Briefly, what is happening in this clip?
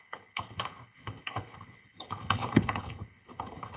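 Wooden pestle pounding in a small mortar, crushing green cardamom pods and a piece of cinnamon: a run of irregular knocks.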